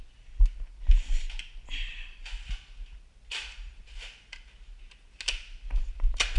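Scattered clicks and knocks with low thumps and several short hissing rushes, from someone moving about with a Nerf blaster in hand: footsteps and handling noise.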